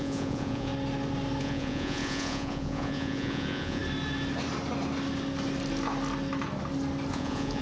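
A fishing boat's engine running steadily with a constant low hum, with faint knocks from the catch being handled on the metal deck.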